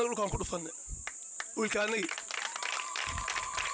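A man speaking in short phrases into a handheld microphone, over a steady high insect drone. A steady whistle-like tone comes in about three seconds in.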